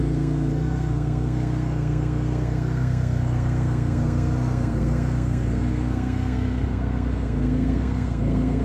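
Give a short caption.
Chery one-ton mini excavator's Briggs & Stratton 13.5 horsepower engine running at a steady speed while the machine digs, its pitch shifting only slightly as the load changes.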